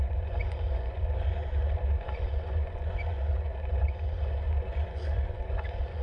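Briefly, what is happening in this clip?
Steady wind rumble on the microphone of a bicycle-mounted camera, with road noise from a road bike rolling on asphalt.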